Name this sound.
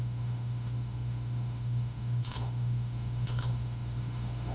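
computer click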